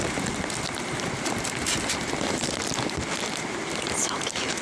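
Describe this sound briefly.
A striped skunk rummaging in a garbage can, rustling and crinkling among plastic plates and trash.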